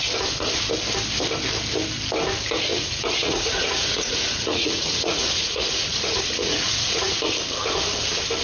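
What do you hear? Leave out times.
Oil sizzling in a wok as aromatics and sausage fry until fragrant, with a wooden spatula stirring and scraping against the pan in many short, repeated strokes over the steady hiss.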